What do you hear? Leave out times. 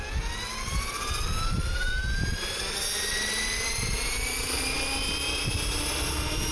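Compass Atom 500 electric RC helicopter spooling up.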